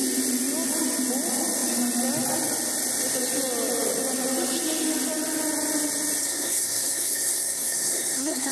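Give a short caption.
Machine milking under way: the milking machine gives a steady hiss while its cluster draws milk from a cow's udder. Indistinct voices talk underneath throughout.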